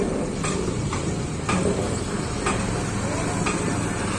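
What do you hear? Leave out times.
Outdoor early-morning ambience: a steady hiss with many irregular faint ticks and clicks.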